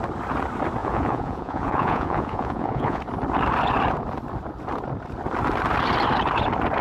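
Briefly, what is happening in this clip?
Strong headwind buffeting the microphone on a moving electric scooter.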